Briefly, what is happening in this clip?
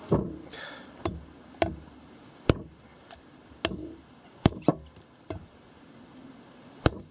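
An Ontario RTAK II large full-flat-ground knife chopping into a fallen log.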